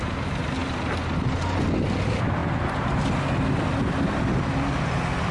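A car driving: steady engine and road noise.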